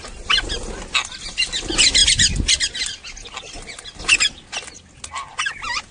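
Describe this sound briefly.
A feeding flock of rose-ringed parakeets: harsh screeching calls, bursts of wing flapping and many sharp clicks.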